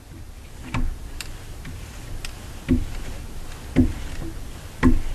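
A marker knocking and tapping against a glass lightboard as chart lines are drawn: a string of short taps, the strongest about a second apart, each with a faint low ring of the glass.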